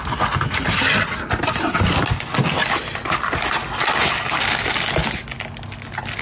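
Cardboard flaps of a Topps baseball card box being torn open and the stack of wrapped card packs slid out, with rustling, crinkling and a string of irregular small clicks from handling.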